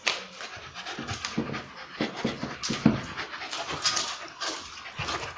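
Dogs panting hard in quick, irregular breaths while play-fighting, with short scuffles and a few sharp knocks mixed in.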